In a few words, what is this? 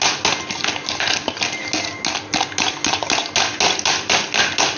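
fork whisking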